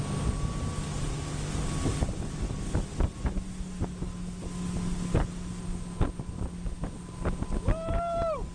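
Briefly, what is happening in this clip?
A tow boat's engine running steadily at towing speed, with water rushing in the wake and wind buffeting the microphone.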